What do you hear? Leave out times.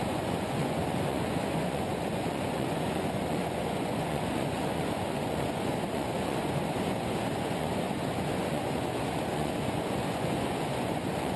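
Light aircraft in flight: a steady, even rush of engine and wind noise that holds the same level throughout.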